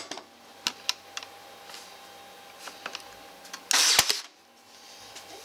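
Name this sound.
nail gun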